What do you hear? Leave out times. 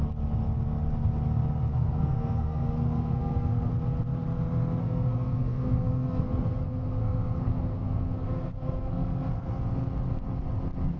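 Suzuki GSX-S1000's inline-four engine with an aftermarket Firetong exhaust running at a steady cruise under the rider.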